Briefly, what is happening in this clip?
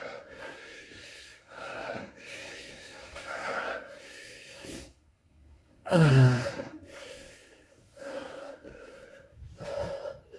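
A man breathing hard through an open mouth, gasping and hissing air in and out again and again against the burn of hot chili peppers in his mouth, with now and then a short low groan.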